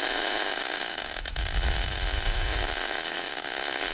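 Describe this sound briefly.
Electric welding arc on thick steel: a continuous crackling hiss as the steering-box mount bracket is welded to the chassis, run hot for deep penetration.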